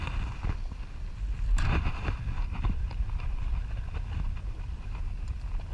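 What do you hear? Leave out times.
Steady low rumble and hiss of wind and water on an open boat at sea.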